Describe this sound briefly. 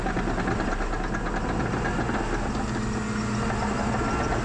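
Caterpillar 953C track loader's diesel engine running steadily, its exhaust coming through a broken muffler.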